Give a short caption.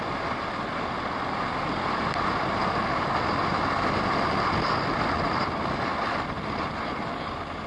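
Car driving on a winding road, heard from inside the car.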